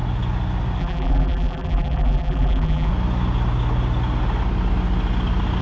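Semi-truck diesel engine running steadily at low revs as the tractor-trailer reverses slowly.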